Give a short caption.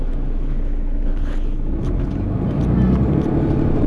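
Mercedes-Benz Citaro city bus diesel engine running steadily.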